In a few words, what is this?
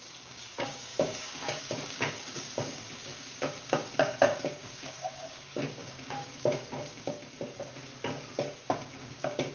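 frying pan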